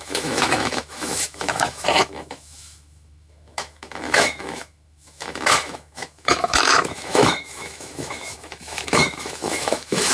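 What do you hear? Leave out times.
Cardboard box being opened by hand: packing tape slit and torn and the flaps pulled open, with irregular scrapes, rustles and sharp knocks of cardboard.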